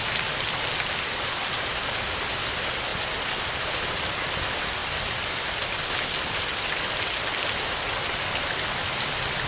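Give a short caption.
Steady rain falling, an even hiss with scattered drops ticking through it.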